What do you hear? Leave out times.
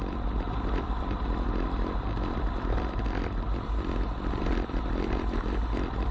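Steady, heavy wind rush on a bicycle-mounted action camera's microphone at about 45 km/h, with tyre and road noise underneath.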